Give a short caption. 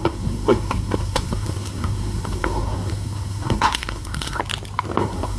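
Someone biting and chewing soaked edible clay close to the microphone: a wet crunch of many sharp cracks, in clusters of quick bites with short pauses between.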